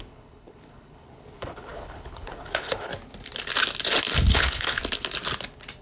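A Prizm basketball retail card pack's wrapper being crinkled and torn open by hand. Faint rustling and a few sharp crackles build to a loud tearing crackle about three and a half seconds in, then fade.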